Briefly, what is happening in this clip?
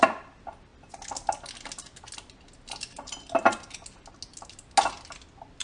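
Small glass drink bottle being handled and worked at its cap.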